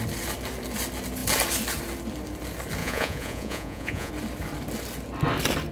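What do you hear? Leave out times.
Close-miked chewing of a mouthful of poutine.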